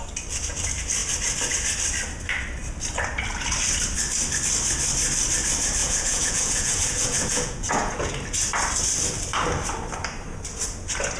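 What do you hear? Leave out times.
Brush scrubbing pitch gum and grime off a chainsaw's housing, wet with Simple Green cleaner.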